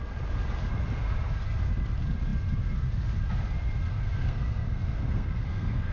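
Wind rumbling on the microphone of a bicycle ridden in steady rain, with a tram running close by: a faint steady high whine from about half a second in until near the end.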